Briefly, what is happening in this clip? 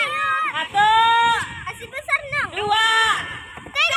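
High-pitched voices, likely children's, shouting in long drawn-out calls of encouragement.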